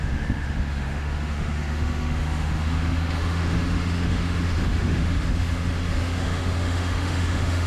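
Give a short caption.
New Holland T7040 tractor's six-cylinder diesel engine running steadily under load while pulling a reversible plough.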